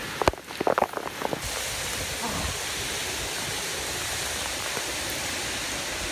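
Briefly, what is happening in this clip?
Hurricane-force wind and heavy rain from the back eyewall of Hurricane Maria, a steady rushing noise.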